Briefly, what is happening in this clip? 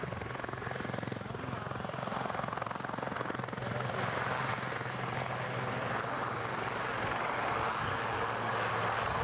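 A pair of Westland Lynx helicopters flying a display, with continuous rotor blade chop and engine drone.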